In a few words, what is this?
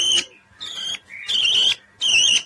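budgerigar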